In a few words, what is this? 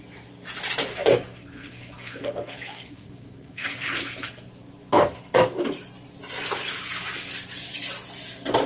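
clatter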